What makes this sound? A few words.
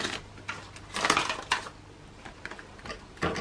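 plastic envelope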